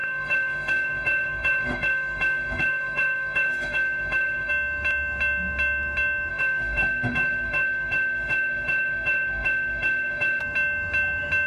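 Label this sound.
level crossing bell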